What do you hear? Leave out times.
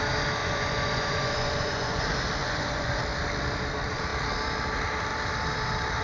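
450-size electric RC helicopter in flight, its brushless motor and gears giving a steady whine of several held tones over a rushing noise.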